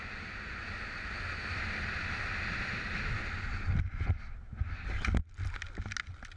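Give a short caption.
Snowboard sliding over snow, with wind rushing past the helmet-mounted microphone; the hiss grows steadily louder as speed builds.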